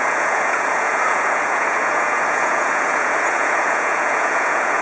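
Steady hum of idling vehicle engines, an even noise with no distinct events.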